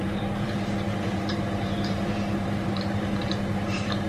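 A steady low hum, with faint, scattered small mouth clicks of someone chewing a bite of pizza.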